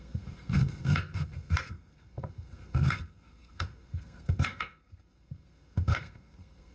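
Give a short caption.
A sweet potato being prepared.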